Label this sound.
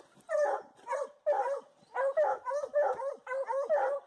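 dog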